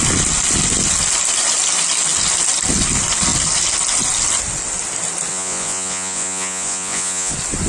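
Beef 65 pieces deep-frying in hot oil in a kadai: a steady sizzle with fine crackling, easing a little about four and a half seconds in.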